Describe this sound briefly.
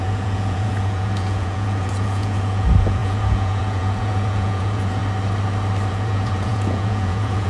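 A steady low machine hum with a faint steady whine over it, like an electric fan or air conditioner running in a room.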